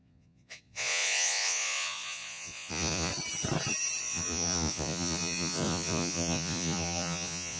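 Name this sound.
angle grinder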